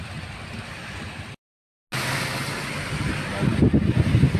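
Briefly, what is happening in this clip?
Car driving on a wet road, heard from inside through an open window, with engine and road noise.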